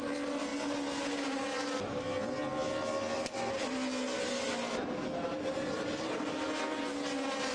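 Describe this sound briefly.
Several BTCC touring cars racing past at high revs, their engine notes overlapping and rising and falling as they pass and change gear.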